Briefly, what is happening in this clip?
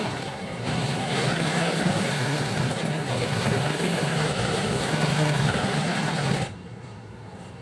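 Industrial sewing machine with a tape binder attachment running, stitching black binding tape onto the edge of a fabric piece, its speed rising and falling in stretches.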